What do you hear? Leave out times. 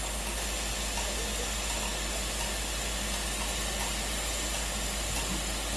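LMS Black 5 steam locomotive hissing steadily with escaping steam as it is turned on a turntable.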